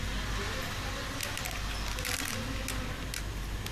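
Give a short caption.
A plastic 3x3 Rubik's cube being turned by hand: short plastic clicks and rasping turns of its layers, coming irregularly in quick clusters.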